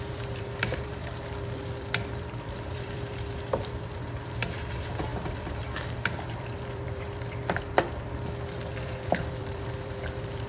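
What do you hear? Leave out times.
Beef slices sizzling and bubbling in a soy and oyster sauce in a nonstick pan, stirred with a wooden spatula that knocks and scrapes against the pan at irregular moments. A faint steady hum runs underneath.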